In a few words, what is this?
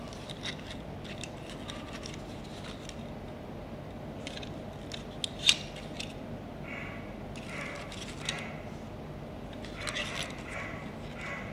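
plastic bag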